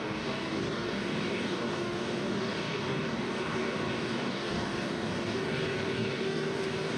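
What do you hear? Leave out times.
Caterpillar 355 telehandler's diesel engine running steadily.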